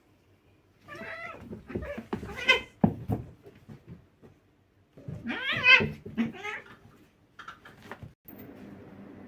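Two domestic cats facing off, yowling at each other in two long wavering cries during a play-fight, with a few knocks from the scuffle.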